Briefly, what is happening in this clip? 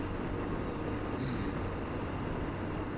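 BMW R1200GS Adventure's boxer-twin engine running steadily at cruising speed, with wind and road noise.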